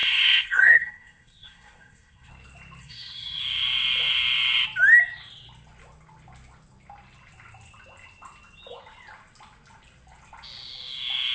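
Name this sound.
common iora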